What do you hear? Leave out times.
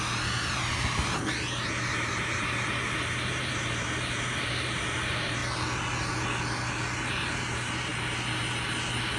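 Handheld butane torch flame hissing steadily as it is passed over wet acrylic pour paint to pop air bubbles.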